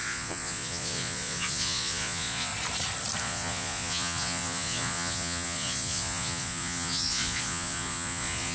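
Water dripping and trickling off a soaking-wet dog's coat onto a concrete path, with scattered small drips and splashes over a steady high-pitched hiss.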